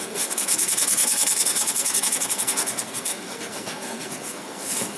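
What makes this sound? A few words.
marker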